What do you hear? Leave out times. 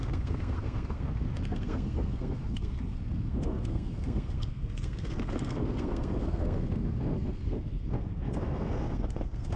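Mountain bike riding a trail: heavy wind buffeting the microphone, with many short clicks and knocks as the bike rattles over rough ground.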